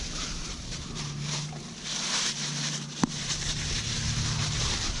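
A boat motor runs steadily with a low hum, and there is one sharp click about three seconds in.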